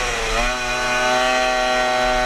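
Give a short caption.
Yamaha KT100 100cc two-stroke kart engine at speed.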